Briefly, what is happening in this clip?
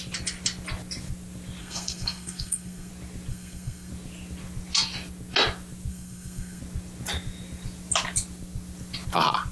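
Laptop keyboard keys and clicks tapping irregularly while a search is typed and a result opened, over a steady low electrical hum.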